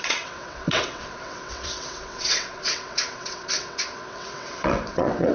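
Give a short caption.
Scattered light taps, clicks and knocks of hands handling food, utensils and a shaker on wooden cutting boards while sandwiches are assembled.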